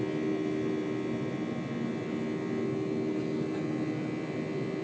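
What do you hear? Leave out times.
Steady cabin drone of a Boeing 737-800 climbing after takeoff, its CFM56 jet engines running at climb power and heard through the fuselage: a rushing noise with several low humming tones that pulse slowly.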